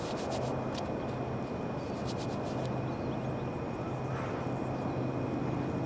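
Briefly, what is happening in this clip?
A steady low machine hum with a thin high whine, under irregular rubbing and scraping from hand work on the roof surface.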